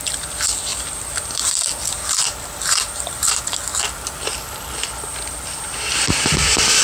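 A person biting and chewing a raw hibiscus flower: faint, soft crunching and wet mouth clicks, scattered at first, with a louder run of clicks near the end.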